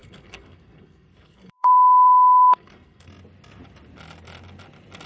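A censor bleep: one loud, steady beep about a second long, starting a little after one and a half seconds in, covering a swear word. Around it, the steady road rumble inside a moving car.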